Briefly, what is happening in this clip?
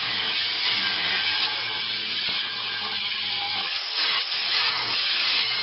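Angle grinders cutting into 2-inch square steel tubing, a steady high grinding hiss of abrasive wheel on steel that rises and dips a little as the wheels bite.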